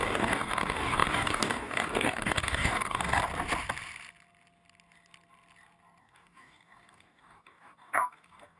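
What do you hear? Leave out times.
Traxxas radio-controlled truck driving over grass, heard from a camera mounted on its body: a dense, rattling racket full of knocks and jolts.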